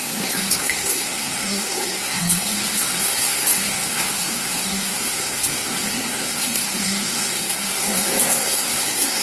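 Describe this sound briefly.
Chopped tomatoes and green chillies sizzling steadily in hot oil in a pressure cooker, with scattered small crackles and pops from the frying.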